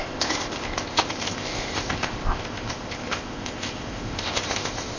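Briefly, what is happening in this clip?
Irregular small clicks and taps of hands handling wires, connectors and circuit boards of a dismantled stereo amplifier.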